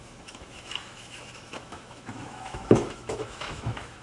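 Light clicks and knocks of a Kydex holster and pistol being picked up and handled on a workbench, sparse at first and busier in the second half, with one sharp click about three seconds in.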